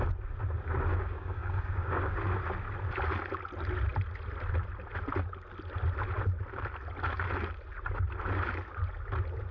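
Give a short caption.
Seawater rushing and splashing over and around the nose of a longboard as it moves through broken surf, heard from a camera fixed to the board's nose, over a constant heavy low rumble of water and wind buffeting the camera.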